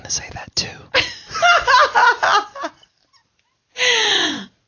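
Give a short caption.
A faint, unintelligible human voice.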